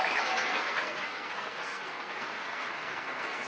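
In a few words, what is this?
applause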